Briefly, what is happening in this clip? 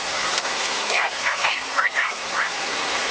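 Steady rush of small waves washing up at the shoreline.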